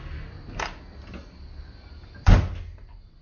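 Toyota AE86 door being worked open by its outer handle: a click near the start, a loud thunk about two and a half seconds in, and a lighter click near the end. This is the door being tried with a newly fitted Aisin door stabilizer.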